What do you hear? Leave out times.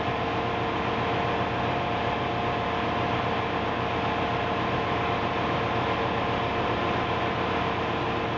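Ship's engine-room machinery running: a steady, loud drone with several constant humming tones that do not change.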